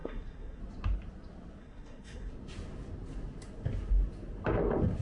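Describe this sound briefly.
Kitchenware being handled: scattered clinks and knocks of dishes and utensils.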